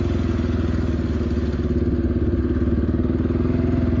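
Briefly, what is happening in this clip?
Yamaha 350 sport quad engine running under way on a dirt trail, its pitch dropping and climbing again several times as the throttle is eased and reopened.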